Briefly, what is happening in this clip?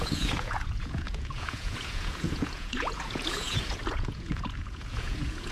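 Wooden paddle strokes from a canoe: irregular splashing and dripping water as the blade dips and pulls, over a low steady rumble.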